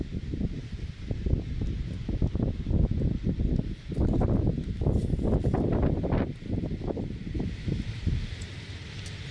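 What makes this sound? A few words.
wind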